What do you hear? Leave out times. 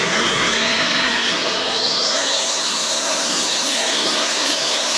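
Vacuum cleaner running: a steady motor whine under rushing air that shifts now and then as it sucks up dust and leaves from around a car's radiator.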